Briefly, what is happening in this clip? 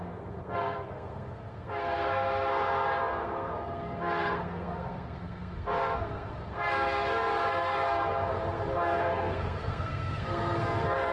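Amtrak passenger train's locomotive horn sounding as it comes up to a grade crossing: several blasts.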